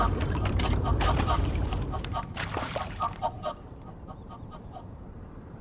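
Ducks quacking in quick repeated series over a low rumble of water or wind; the calling thins out about three and a half seconds in.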